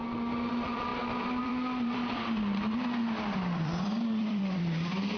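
Rally car engine at speed on the stage, its note held steady at first, then rising and falling several times from about two seconds in as the car comes past close by.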